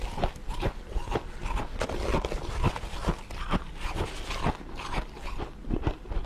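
Dry freezer frost crunching and squeaking as gloved hands squeeze and pack it into a lump: a fast, irregular run of crisp crunches.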